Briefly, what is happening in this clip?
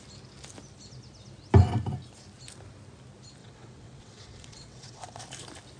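Cast parts of a mechanical coin bank clicking and tapping as gloved hands handle and fit them together.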